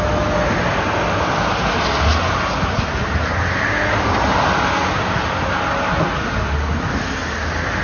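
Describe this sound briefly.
Caterpillar 950K wheel loader's diesel engine running as it moves.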